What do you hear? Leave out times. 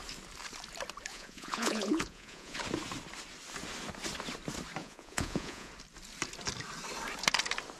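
Water sloshing and dripping as a large Israeli carp is lifted out in a mesh landing net, with irregular splashes and rustling of the net and fish.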